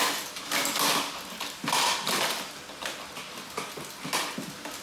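Plastic ride-on swing car clattering on a tiled floor as it is pushed and climbed on: a string of irregular clacks and knocks, the loudest about two seconds in.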